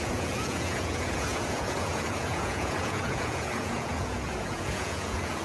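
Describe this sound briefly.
Multi-storey apartment block collapsing in an earthquake: a loud, continuous rushing rumble of falling concrete and debris.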